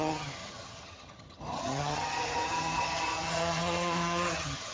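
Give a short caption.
A small engine revving up and down: several short revs.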